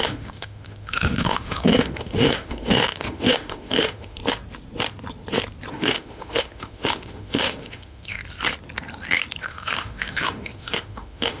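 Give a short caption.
Close-miked crunching and chewing of small deep-fried rice-field crabs, the shells cracking between the teeth in rapid bites.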